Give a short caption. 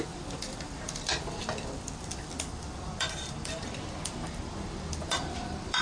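Metal spatula scraping and knocking against a wok while rice is scooped into a ceramic bowl: scattered clinks with a few louder knocks.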